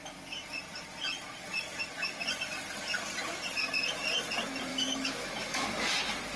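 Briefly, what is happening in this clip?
Bulldozer's steel crawler tracks squealing in many short, high-pitched squeaks as the machine travels, over its running diesel engine, with a couple of sharp metallic clanks.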